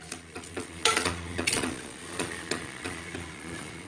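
Steel ladle clinking and scraping against the sides and bottom of an aluminium pressure-cooker pot while chickpea curry is stirred: a run of light metal taps, thickest about a second in, over a faint low hum.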